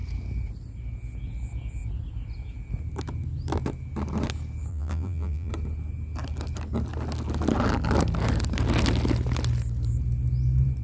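Thin plastic fruit bag rustling and crinkling as it is handled and pulled off the fruit, with scattered clicks early on and the densest, loudest crinkling about seven and a half to nine and a half seconds in.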